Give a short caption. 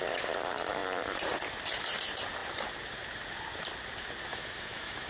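Dry leaf litter rustling and crackling.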